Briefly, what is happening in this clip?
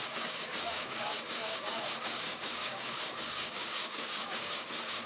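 Showman's steam road locomotive running to drive its front-mounted dynamo for lighting, its steam beat a steady, rapid, even hissing rhythm.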